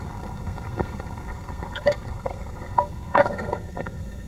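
Cooking utensils being handled: a few light knocks and clinks, then a louder metallic clank about three and a half seconds in that rings briefly.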